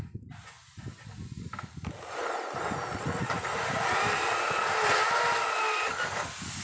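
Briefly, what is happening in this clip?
Corded electric hand drill cutting through an aluminium door-frame profile, in three long passes with short pauses between them. The motor's whine falls away as it spins down at each pause.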